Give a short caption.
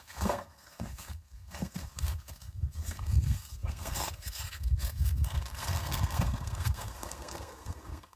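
Plastic wrapping crinkling and rustling, with scattered knocks and clicks, as a new portable charcoal grill and its bagged parts are unpacked. A low rumble of wind on the microphone comes and goes underneath.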